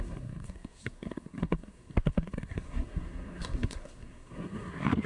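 A released largemouth bass splashing back into the water beside a boat, with water sloshing and several sharp knocks and clicks.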